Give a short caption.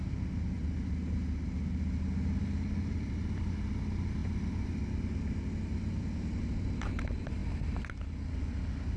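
Motorcycle engine running steadily while riding, heard from the bike's handlebars with rumbling wind noise.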